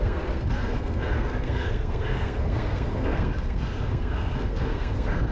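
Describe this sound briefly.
Wind rushing over the microphone of a mountain bike ridden at race speed, with a steady low rumble.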